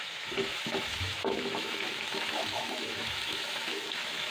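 Sliced onions sizzling as they start to fry in hot ghee in a metal pot, stirred with a wooden spatula that scrapes and knocks against the pot; the sharpest knock comes about one and a half seconds in.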